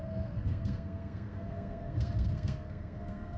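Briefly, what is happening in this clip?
Streetcar running between stops, heard from inside the car.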